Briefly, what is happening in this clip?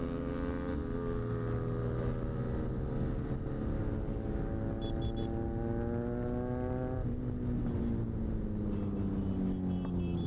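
Sport motorcycles with SC Project aftermarket exhausts being run hard.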